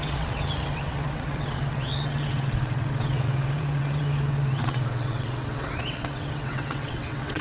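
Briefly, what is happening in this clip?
Outdoor ambience: birds chirping in many short, quick calls over a steady low hum.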